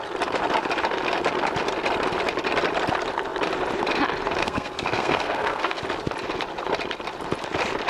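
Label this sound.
bicycle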